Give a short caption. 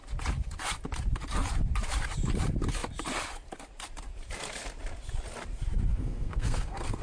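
Wet sand-and-cement mortar being stirred with a spatula in a plastic builder's bucket: irregular scraping and scuffing strokes against the sides and bottom of the bucket.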